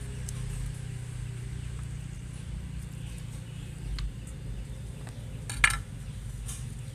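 A few light clicks and one sharper clink, about five and a half seconds in, of hands, knife and lime against a stainless steel bowl of cut fish, over a steady low hum.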